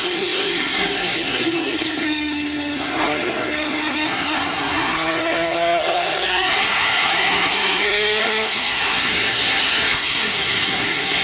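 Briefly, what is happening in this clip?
Yamaha R6 inline-four race engine heard onboard at racing speed, its pitch climbing under acceleration and sinking through corners and braking, with a few sharp breaks in pitch at gear changes. A steady rush of wind noise lies under it.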